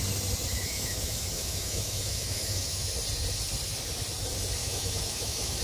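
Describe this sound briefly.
Radio-controlled M41 Bulldog model tank running across grass.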